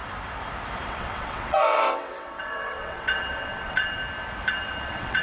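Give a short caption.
Norfolk Southern SD60E diesel locomotive departing, sounding its Leslie RS5T five-chime air horn.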